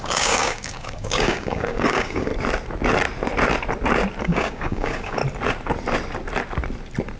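Crispy thin-crust pizza crust bitten with a sharp crunch just after the start, then chewed with repeated crunches, two or three a second, close to a clip-on microphone.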